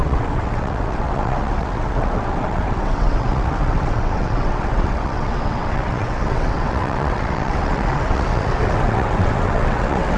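City street ambience: a steady rumble of traffic, with no single event standing out.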